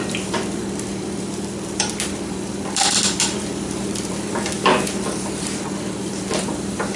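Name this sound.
panini press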